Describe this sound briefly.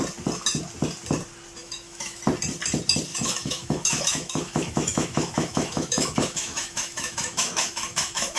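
Wire whisk beating a sauce in a mixing bowl.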